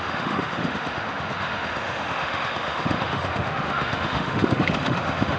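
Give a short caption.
Vintage crawler tractor's engine running steadily under load as it pulls a multi-furrow plough at slow speed, with a fast even beat.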